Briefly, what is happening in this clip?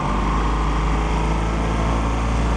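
Honda four-stroke outboard motor running.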